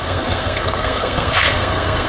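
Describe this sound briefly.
Thin beef steaks frying in their own juices in a pan over high heat, a faint steady sizzle as the liquid cooks off, with a couple of brief ticks.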